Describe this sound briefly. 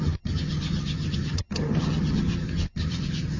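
Quick scratchy colouring strokes on paper over a steady low hum.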